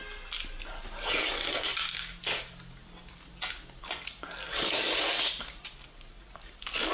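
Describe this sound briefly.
A large tiger prawn being pulled apart by hand and eaten: the shell cracking and snapping in many sharp clicks, with several longer spells of sucking and chewing noise.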